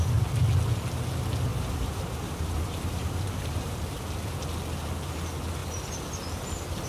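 Steady rain falling, an even hiss of drops on leaves and wet surfaces.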